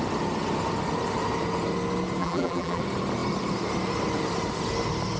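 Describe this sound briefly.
Electric go-kart driven flat out around a lap, its motor whining and rising and falling in pitch with speed over steady wind and rolling noise.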